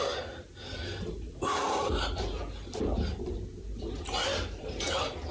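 A man's heavy, gasping breaths during push-ups, about five short breaths in and out, with a couple of dull thumps near the middle.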